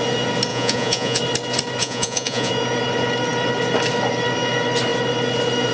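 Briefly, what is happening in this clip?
Wooden door-frame parts handled and fitted together, with quick runs of taps and knocks, over a steady mechanical hum.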